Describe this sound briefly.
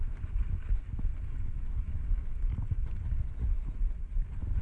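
Wind buffeting the camera microphone while riding a bicycle: a loud, steady low rumble that keeps flickering up and down.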